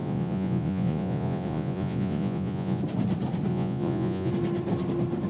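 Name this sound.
steam whistle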